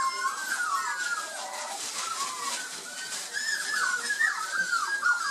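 Six-week-old Border Collie puppies whining, a near-continuous run of short high-pitched cries that slide up and down in pitch, at times overlapping.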